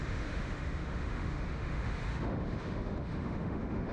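Wind buffeting the microphone of a moving motor scooter, a steady low rumble of rushing air with road noise underneath.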